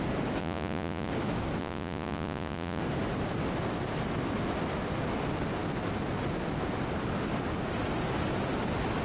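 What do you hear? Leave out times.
Brown floodwater rushing and churning through rapids below a dam, a steady unbroken rush of water.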